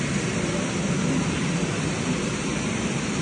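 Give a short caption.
Large diesel engine running steadily: an even, noisy drone with a low hum under a broad hiss, starting and stopping abruptly.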